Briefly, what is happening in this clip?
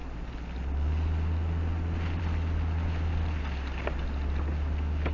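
Car driving on a snowy road: a steady low engine and road drone that shifts up and down in pitch as the speed changes, over a constant tyre hiss, with a few faint ticks.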